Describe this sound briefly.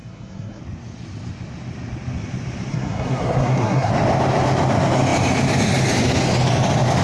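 Passenger train crossing a girder bridge.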